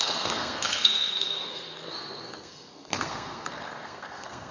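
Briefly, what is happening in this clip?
Table tennis rally with a plastic 40+ ball.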